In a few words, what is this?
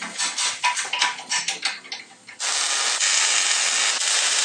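metalworking tools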